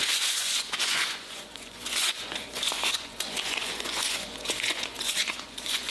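Thin disposable plastic gloves crinkling and rustling in irregular bursts as the hands gather and squeeze soft semolina dough scraps into a ball.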